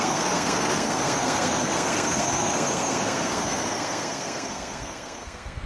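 River water rushing over stones and gravel in a shallow, fast-flowing stretch: a steady rush that fades down near the end.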